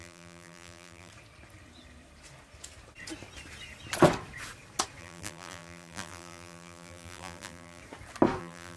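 Raw beef intestine dropped and handled on a woven bamboo tray: two loud thumps about four seconds apart, with lighter knocks of handling in between.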